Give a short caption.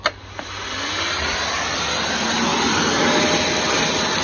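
A few sharp clicks as a plug goes into a power board socket.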